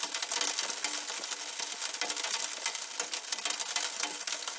Sound effects > Natural elements and explosions
Snow/Sleet on Glass Pane - Contact Mic
Slapped my (Metal Marshmallow) contact mic onto a pane of glass and laid it in the yard to catch the snow/sleet. Recorded into a Zoom F3.
ambience, ambient, asmr, contact, crackle, f3, glass, marshmallow, metal, mic, pop, sleet, snow, texture, winter, zoom